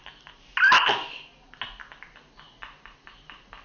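A man laughing hard: a loud, high squeal of laughter about a second in, then a run of short breathy laugh pulses, about five a second.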